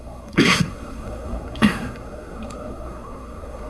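A man coughing twice, a sharp loud cough about half a second in and a weaker one a little over a second later. A faint siren wails slowly up and down in the background.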